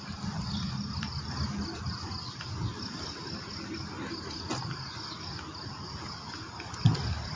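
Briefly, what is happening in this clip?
Steady high-pitched chorus of insects chirring in the roadside trees, with a fine pulsing texture, and scattered faint clicks.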